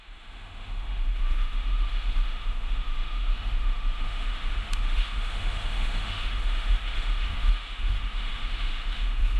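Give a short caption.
Wind buffeting the action camera's microphone over the crunch and rattle of a mountain bike's tyres rolling fast down a gravel track.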